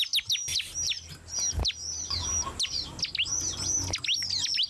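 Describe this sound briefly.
Bar-winged prinia (ciblek) singing an unbroken run of fast, high, downward-sweeping notes. A few sharp taps come in between, from the bird landing on the cage's perches and bars.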